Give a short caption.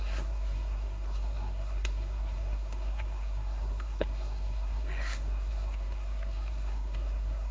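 Loud steady electrical hum, a low drone with several constant higher tones over it. A few soft clicks and mouth smacks come from eating a soft mousse cake with a fork, scattered through it.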